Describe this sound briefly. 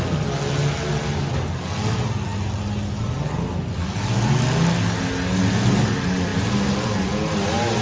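Several compact demolition-derby cars' engines running and revving at once on a dirt arena, their pitch rising and falling as the drivers accelerate and back off.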